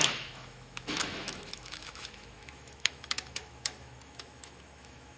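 Vinyl paint-mask stencil being peeled off a painted hood and crumpled in the hand: two crinkling rustles in the first second and a half, then light crackles and ticks.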